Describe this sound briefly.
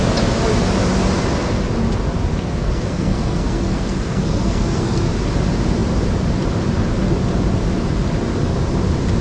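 Steady low rumble and hum of an underground metro station platform beside a stopped MRT train.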